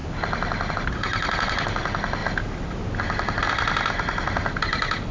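Airsoft electric rifles firing on full auto: several bursts of rapid, evenly spaced clicks with short gaps between them.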